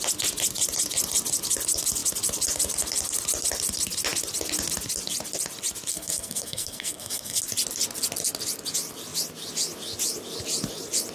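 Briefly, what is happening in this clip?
Hands rubbing and stroking over a man's face and hair in a close-miked massage.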